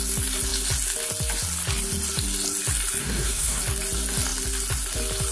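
Sliced onions sizzling in olive oil in a stainless steel pot, with a steady hiss. A wooden spatula stirs them, knocking and scraping against the pot.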